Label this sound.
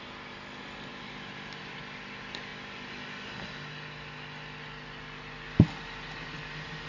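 background noise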